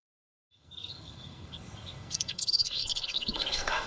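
Silence, then from about a second in a background ambience with a low rumble fades in, and a bird chirps in quick repeated notes between about two and three seconds in.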